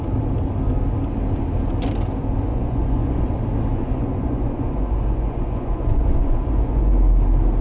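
Steady road and engine rumble of a Mercedes-Benz car driving at about 50 km/h, heard from inside the cabin, with one sharp click about one and a half seconds in. The low rumble swells for a couple of seconds after the midpoint.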